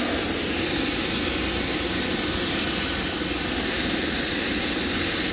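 Medical helicopter running steadily on the ground: a constant rush of turbine and rotor noise with a steady high whine.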